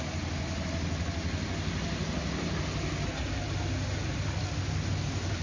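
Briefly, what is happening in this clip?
Heavy rain falling on a flooded street, a steady hiss, with the low running of auto-rickshaw and motorbike engines passing through the water.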